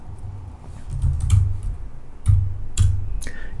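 A few light, scattered computer mouse clicks with soft low thumps underneath, before a voice comes back in near the end.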